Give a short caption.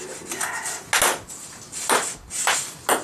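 Table-tennis rally.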